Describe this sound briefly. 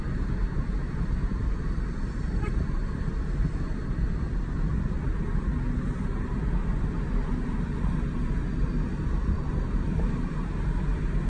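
Steady road and engine noise inside a Mazda car's cabin while cruising at an even speed, a low rumble with tyre hiss that does not change.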